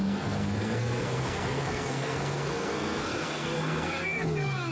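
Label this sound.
truck engine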